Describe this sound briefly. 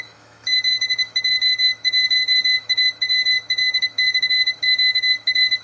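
PicoKeyer sidetone buzzer beeping Morse code at about 2 kHz: the keyer is playing back a stored CQ QRP call.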